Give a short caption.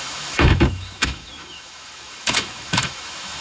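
Camping gear being loaded onto a wooden platform in a car's cargo area.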